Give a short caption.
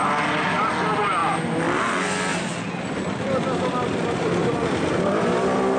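Several autocross race cars' engines revving hard, their pitch rising and falling again and again as the drivers shift gears, with more than one car heard at once.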